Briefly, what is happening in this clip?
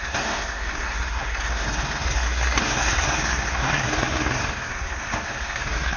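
Powertrac tractor's diesel engine running as the tractor reverses, pushing its rear-mounted land leveller into a heap of dung; the engine sound swells and eases several times as the load changes, with a few sharp knocks.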